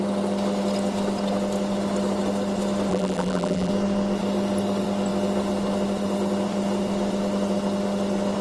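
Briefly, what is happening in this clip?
Metal lathe running steadily with a constant hum.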